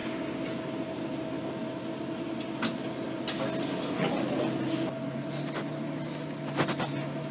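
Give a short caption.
Interior of a city transit bus under way.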